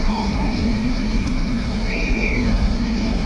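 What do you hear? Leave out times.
Metal bundt pan handled and rubbed by a gloved hand while being greased.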